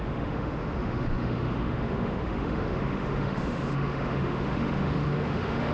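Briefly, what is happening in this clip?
City traffic ambience fading in: a steady wash of road noise from vehicles.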